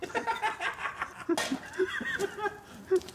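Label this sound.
laughter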